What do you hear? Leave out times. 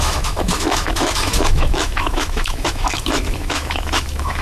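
Close-miked chewing of a mouthful of rice and catfish.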